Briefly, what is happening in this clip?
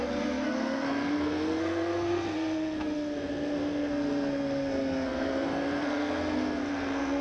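Kawasaki superbike's inline-four engine at racing revs, heard from on board with wind rush, its pitch dipping and climbing as the throttle is worked through a run of bends.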